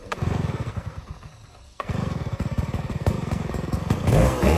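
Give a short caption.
Stihl two-stroke chainsaw being started.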